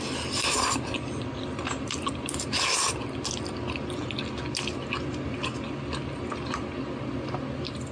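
A person chewing food close to the microphone, with small clicks and two louder mouth sounds about a second and three seconds in, over a steady low hum.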